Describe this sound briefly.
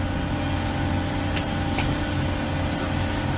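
Steady low drone of heavy machinery holding several constant tones.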